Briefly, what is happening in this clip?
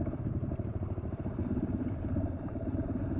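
Suzuki DR-Z dirt bike's single-cylinder four-stroke engine heard from on board while riding a rough track.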